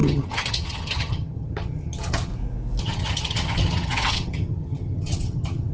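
Chocolate chips being picked out of a plastic bowl and dropped by hand into a pot of cake batter and pudding, making light, irregular clicks and rustles.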